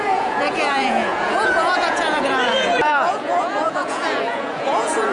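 Women's voices talking over one another: a crowd's chatter with no single voice standing clear.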